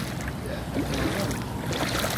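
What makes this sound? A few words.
water splashing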